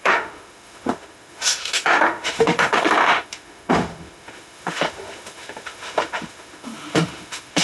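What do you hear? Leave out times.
Steel wrenches and small steel parts of a Singer 127 sewing machine's bottom-end mechanism clinking and clattering as it is unbolted and dismantled on a workbench. The clinks are irregular and scattered.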